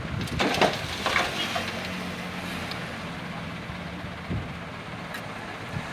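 Light dump truck's diesel engine running at idle, with a few sharp scrapes and knocks of a hoe digging into dumped fill soil and stones, the clearest about half a second in.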